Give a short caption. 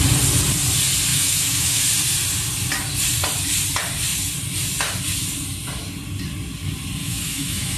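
Pork slices sizzling in a hot wok while a metal spatula stirs and turns them.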